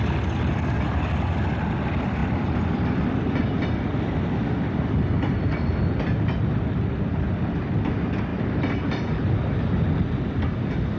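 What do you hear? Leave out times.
Diesel locomotive hauling a train of tank wagons past at close range.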